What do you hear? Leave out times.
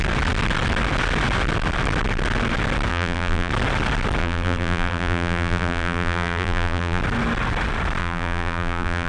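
Loud, steady road and wind noise inside the cabin of an Infiniti G37 cruising at highway speed.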